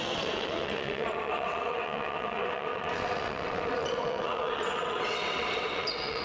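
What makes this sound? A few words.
futsal match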